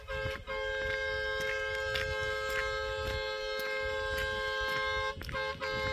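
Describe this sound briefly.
A vehicle horn sounding in long, steady blasts with only brief breaks.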